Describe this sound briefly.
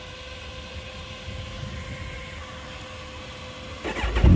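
A few key clicks.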